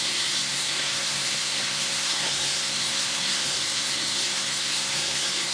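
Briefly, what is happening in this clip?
Aerosol shaving cream can spraying foam in two long, steady hisses.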